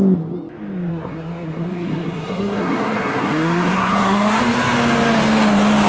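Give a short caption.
Rally cars racing past one after another, engines revving hard with the pitch climbing and dropping through gear changes.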